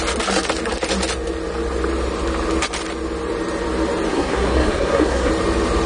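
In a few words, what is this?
plastic packaging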